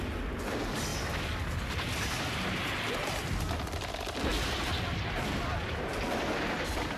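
Battle din of cannon and musket fire with explosions over a continuous low rumble, a few sharper blasts standing out.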